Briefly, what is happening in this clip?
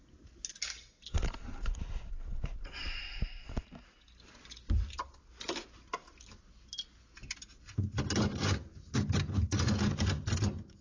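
Metal parts and hardware clinking, jangling and clunking as a garbage disposal is handled for installation.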